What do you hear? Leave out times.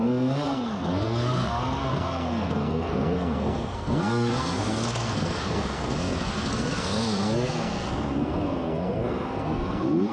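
Beta enduro motorcycle engine revved in repeated short throttle bursts, its pitch rising and falling with each one, as the bike is forced over rocks and old tyres while stuck on the obstacle.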